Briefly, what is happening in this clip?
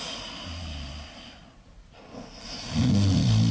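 A sleeping short-muzzled dog snoring in slow, deep breaths.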